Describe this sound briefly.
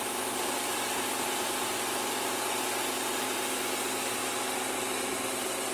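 Combine harvesters running steadily at work while unloading threshed rice through their augers.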